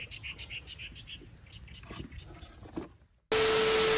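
Loud TV-static hiss with a steady humming tone under it, cutting in abruptly about three and a half seconds in: a signal-loss glitch transition effect. Before it, faint outdoor background with a quick run of short high calls.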